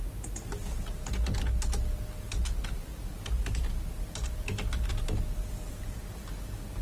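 Typing on a computer keyboard: a run of key clicks that stops after about five seconds.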